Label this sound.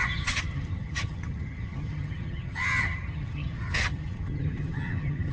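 crow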